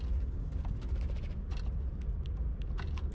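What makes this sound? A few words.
cowbird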